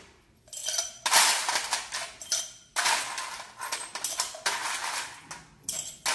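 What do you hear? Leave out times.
Ice being put by hand into a tall highball glass.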